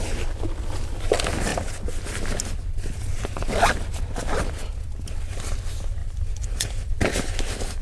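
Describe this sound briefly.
Nylon hiking backpack being handled and packed.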